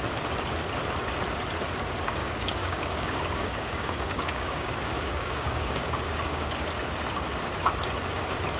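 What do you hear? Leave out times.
Steady rain falling on a corrugated roof overhead, with a few sharper drip taps scattered through it.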